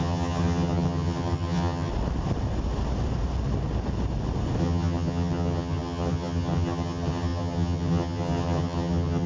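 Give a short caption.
Kawasaki ZZR1400's inline-four engine running steadily under way, heard through a heavy, steady rush of wind and road noise.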